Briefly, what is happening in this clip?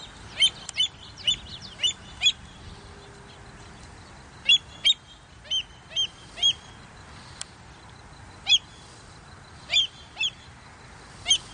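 American avocets calling: short, sharp, high notes given singly or in quick runs of two or three, at irregular intervals throughout.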